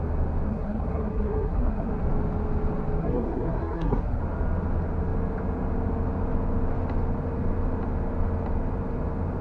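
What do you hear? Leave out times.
Scania K124 coach's straight-six diesel engine running at cruising speed, heard from the driver's seat together with road and cabin noise.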